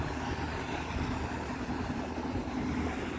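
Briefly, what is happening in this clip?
Cars passing on a road over a steady low rumble of wind on the microphone.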